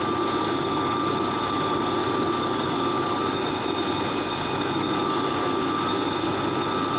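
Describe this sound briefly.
Tormek sharpening machine running steadily, its motor and wheel giving a constant hum with a thin high whine, while a knife held in the jig is ground along the wheel. A high grinding hiss from the blade on the wheel drops out briefly a few times as the blade is moved.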